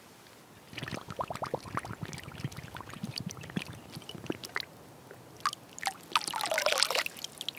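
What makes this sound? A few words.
water pouch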